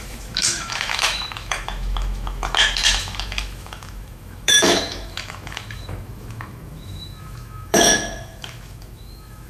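Ice cubes dropped one by one into a cut-glass tumbler: about half a dozen sharp glassy clinks spread out over the stretch. The loudest comes near the end and rings briefly.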